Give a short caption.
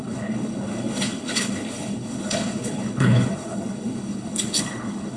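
Kitchen knife knocking and scraping on a ceramic plate while cutting vegetables on it: light clicks.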